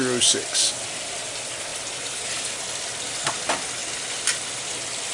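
Steady background hiss with a few faint clicks about midway, after a last word or two of speech at the start.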